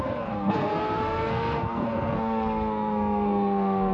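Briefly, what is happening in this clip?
Ferrari F430's V8 running through an FI aftermarket exhaust. First the car drives past.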